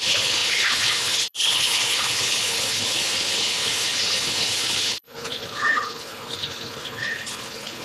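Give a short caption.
Mackerel frying in hot oil in a wok.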